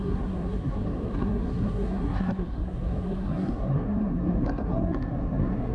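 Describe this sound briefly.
Steady rush of wind and road noise on a racing cyclist's Garmin VIRB action camera microphone at speed, with a few sharp clicks scattered through it.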